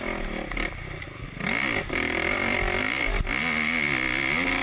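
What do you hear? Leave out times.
Racing quad's engine heard from on board, revving up and falling back again and again as the rider works the throttle round a dirt track.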